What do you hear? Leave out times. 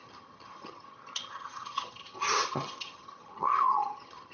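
Close-miked eating of a fried chicken wing: scattered crisp crunches, chewing and mouth clicks.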